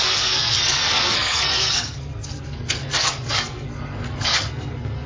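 Cordless drill driving a screw into a hardwood door, running steadily for about two and a half seconds and then stopping; the installer thinks the pilot hole is not deep enough. A few short clicks and knocks follow.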